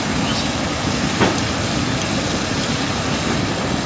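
Sugar syrup at a rolling boil in a wide aluminium pot: a steady bubbling rumble, with one louder pop about one and a half seconds in.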